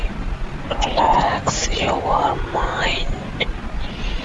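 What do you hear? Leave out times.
A person whispering, breathy and without voiced tone, with short hissing s-like sounds now and then.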